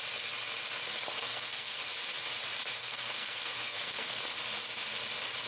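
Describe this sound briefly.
Flaked saltfish frying in hot oil in an enamelled cast-iron pot: a steady sizzle that starts suddenly as the fish goes in.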